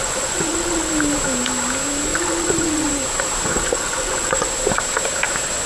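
Underwater sound picked up by a camera in its waterproof housing: a low hum that wavers down and up in pitch for a couple of seconds, then scattered sharp clicks and taps.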